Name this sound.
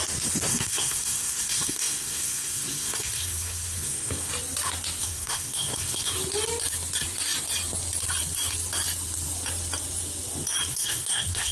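frying food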